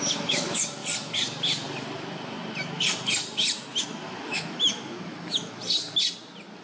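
Newborn baby macaque squeaking: short, high-pitched squeaks, each dropping in pitch, come in quick runs of two to six with short gaps between them.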